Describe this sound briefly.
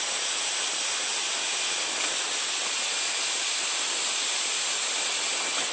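Corded electric drill with a large bit boring through 3/4-inch PVC pipe.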